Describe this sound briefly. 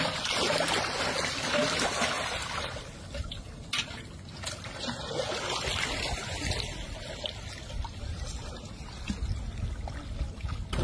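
Water trickling and splashing, rising and falling in loudness.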